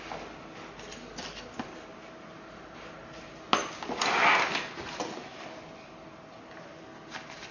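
Handling of a tool bag's shoulder strap: light clicks and clinks from its metal clip hardware, a sharp click a little under three and a half seconds in, then about a second of fabric rustling as the strap is pulled.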